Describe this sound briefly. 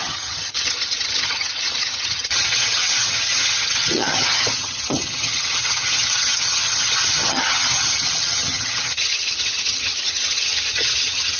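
Chow mein noodles sizzling in a hot wok as they are stir-fried and tossed with a spatula, with a few sharp knocks of the spatula against the pan.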